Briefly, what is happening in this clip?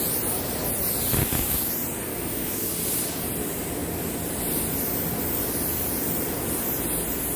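Compressed-air paint spray gun hissing as paint is sprayed onto a tabletop.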